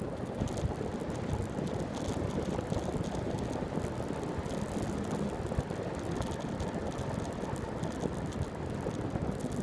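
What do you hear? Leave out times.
Steady rush of wind on the microphone, mixed with tyre noise, from a bicycle rolling along a paved road.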